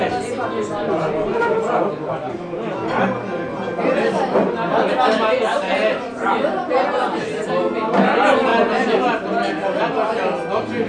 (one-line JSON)
{"title": "Bratislava, Drevená dedina - Trampský večer - Tramp evening", "date": "2014-03-05 19:42:00", "description": "Every wednesday evening Bratislava‘s Tramps are gathering in some of the few remaining long standing pubs to celebrate their tradition, drinking and singing together.", "latitude": "48.16", "longitude": "17.11", "timezone": "Europe/Bratislava"}